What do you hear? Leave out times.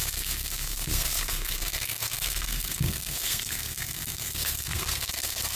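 Clear bingsu slime packed with tiny beads being squished and stretched by hand: faint, crisp crackling and crunching with a few louder pops.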